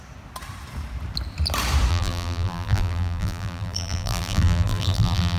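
Badminton rally: rackets strike the shuttlecock sharply several times at irregular intervals, over heavy thudding footsteps on the wooden court floor and a few short shoe squeaks.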